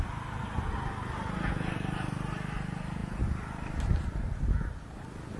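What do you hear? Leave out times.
Outdoor ambience with wind buffeting the microphone in an irregular low rumble, and scattered bird calls above it.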